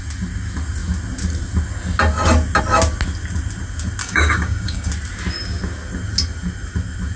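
Kitchenware clinking against a non-stick frying pan as oil is put in to heat: a few ringing clinks about one and a half to two and a half seconds in and one sharp knock about four seconds in, over a steady low hum.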